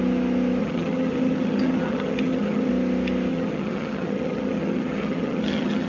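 A steady low hum of several held tones that does not change.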